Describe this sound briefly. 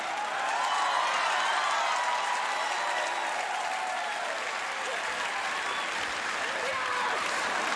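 Television studio audience applauding steadily for a long stretch, with shouts and voices over the clapping.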